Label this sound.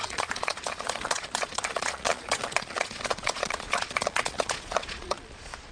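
applause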